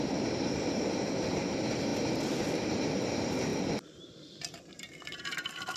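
Portable gas canister stove burning under an aluminium camping kettle of milky tea at the boil: a steady rushing that stops abruptly about three and a half seconds in. Near the end, tea is poured from the kettle into a steel mug, a splashing stream that grows louder.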